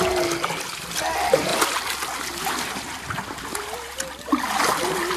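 Kayak paddles dipping and splashing in pool water, with water trickling and dripping off the blades as two people paddle an inflatable two-seat kayak. A few short voice sounds come in between the splashes.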